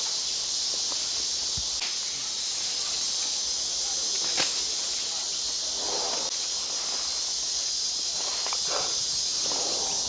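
Steady, high-pitched drone of a tropical forest insect chorus, with a few faint clicks now and then.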